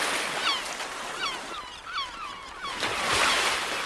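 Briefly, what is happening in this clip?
Seawater rushing and splashing as humpback whales lunge-feed at the surface.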